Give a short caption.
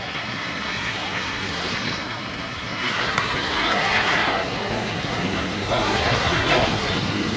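Jet airliner engines on a landing approach: a whine slowly falling in pitch over a rush of engine noise that swells and fades.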